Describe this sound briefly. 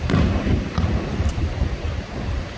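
Fireworks going off: a run of sharp bangs from aerial shells bursting, irregularly spaced, each trailing a short low rumble.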